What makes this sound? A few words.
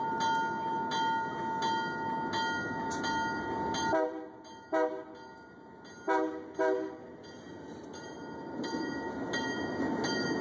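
locomotive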